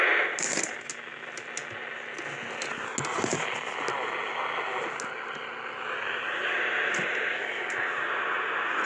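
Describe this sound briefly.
Weather band radio giving steady static hiss with crackles and clicks while tuned between weather stations.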